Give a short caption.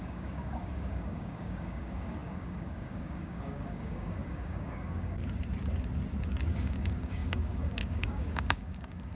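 Wood fire crackling and popping in the firebox of a steel drum stove as burning sticks are pushed in, over a steady low rumble.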